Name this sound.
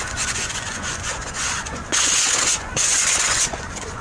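tape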